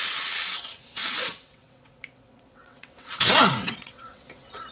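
Pneumatic tool on an air hose hissing in two bursts of air, the first about a second long and the second shorter, then a third short burst a little past halfway with a falling pitch, as the tool works the mower's blade bolt.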